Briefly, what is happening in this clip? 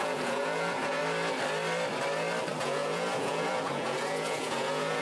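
An SUV doing a burnout: its engine held at high revs, the pitch wavering up and down continuously, over the hiss and squeal of the rear tyres spinning on the pavement.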